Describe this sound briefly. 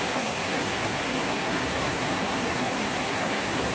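Heavy rain falling steadily, a dense even hiss with no let-up.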